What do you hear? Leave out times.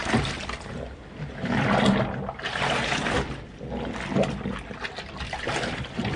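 Water sloshing and splashing irregularly as clothes are pushed and squeezed by hand into the sudsy wash water of a twin-tub washing machine's wash tub.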